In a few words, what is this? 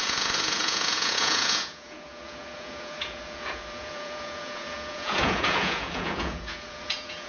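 arc welder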